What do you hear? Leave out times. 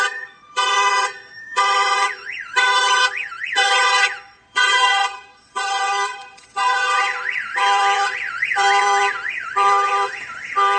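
Viper 5706V car alarm going off on a Chevrolet Silverado pickup, set off by opening the door while it was armed.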